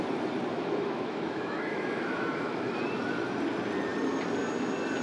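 Steady low rumble of a River Class ferry's engines running while it is tied up at the wharf. A few faint wavering high tones rise and fall partway through.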